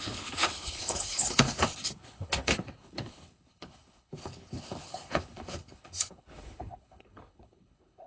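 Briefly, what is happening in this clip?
Handling noise from wiring work inside a camper cabinet: irregular knocks and clicks.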